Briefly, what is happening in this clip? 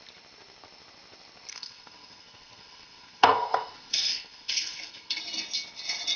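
A metal wire stirrer working milk in a large stainless steel pot.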